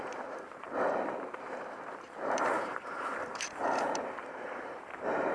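A mountain biker breathing hard while climbing, a heavy breath about every second and a half, with a few light clicks from the bike and trail.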